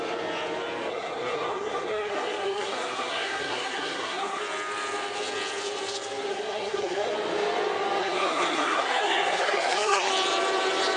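Engines of a pack of racing motorcycles, many revving at once with overlapping pitches that rise and fall. The sound grows louder about six and a half seconds in as the field comes closer.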